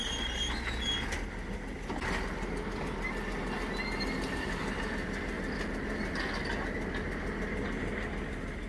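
Antique cable-operated dragline working: its diesel engine runs steadily under load as the hoist lifts and swings a full bucket of dirt. Brief high squeals come through, the clearest near the start and about three and a half seconds in.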